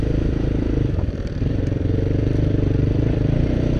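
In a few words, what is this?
ATV engine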